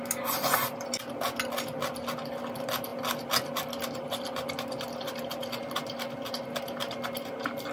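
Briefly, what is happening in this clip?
A steady mechanical hum runs under clinks and scrapes of a metal spoon and chopsticks against ceramic bowls and eating noises.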